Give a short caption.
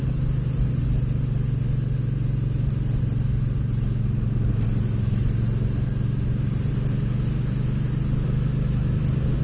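Cruiser motorcycle engine running steadily at a low, even road speed: a constant low hum that holds the same pitch throughout.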